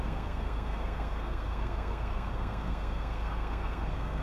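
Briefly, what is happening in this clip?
Car engine idling steadily while stopped, a constant low rumble.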